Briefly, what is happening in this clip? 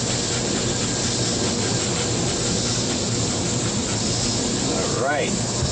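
Insects chirping steadily in the background.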